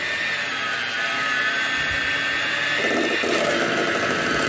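Electric hand mixer running steadily with a constant motor whine, its beaters creaming butter in a stainless steel bowl.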